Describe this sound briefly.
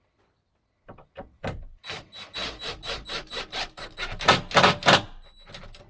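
Cordless drill driving a screw into the timber bed frame.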